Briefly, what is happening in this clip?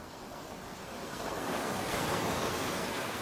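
Surf.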